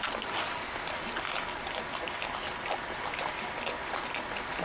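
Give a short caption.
Newborn French bulldog puppies suckling at their mother: faint, quick, irregular sucking clicks and smacks.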